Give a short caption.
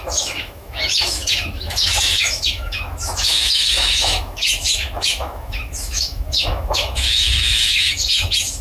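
Small songbirds chirping busily.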